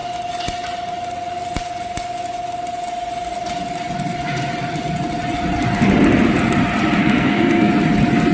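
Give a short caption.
Electric arc welding on a steel pipe joint: the arc crackling and buzzing continuously, with a steady high whine alongside.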